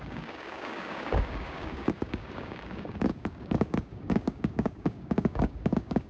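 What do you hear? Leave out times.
Fireworks display.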